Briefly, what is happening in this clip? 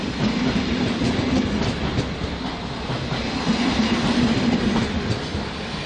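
NS DD-AR double-deck coaches rolling past close by as the train pulls out, wheels clattering on the rails with a steady rumble.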